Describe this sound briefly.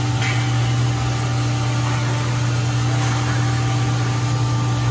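Car wash tunnel dryer blowers and tunnel machinery running: a steady low hum with a few held tones over a rush of air, slowly growing louder, with a handful of sharp clicks.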